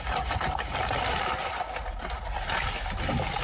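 Chewing and lip-smacking of people eating burgers close to the microphone, with scattered sharp mouth clicks.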